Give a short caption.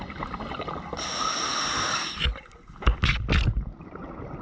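Scuba diver breathing through a regulator underwater.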